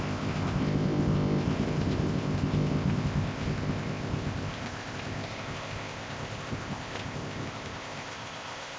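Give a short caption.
River water rushing over a shallow riffle, a steady hiss of moving water.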